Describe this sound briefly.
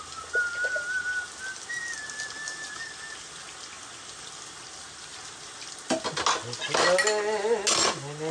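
A person whistling a slow, wandering tune one note at a time, while dishes and cutlery clatter as they are washed.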